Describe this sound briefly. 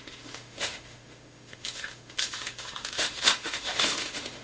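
Trading-card pack wrappers crinkling and tearing as they are ripped open by hand, in irregular clusters of short crackles, with the cards inside being handled between packs.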